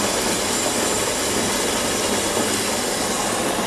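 Whirlpool tub's jet pump running, a steady low hum under water churning in the filled tub.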